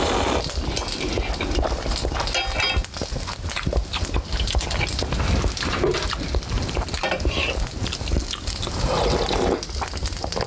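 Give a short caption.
Slurping of instant noodles and wet chewing, in repeated bursts with many small mouth clicks.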